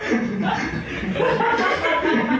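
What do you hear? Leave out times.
Several men laughing, in short bursts of chuckling that keep breaking out as they try to hold it in.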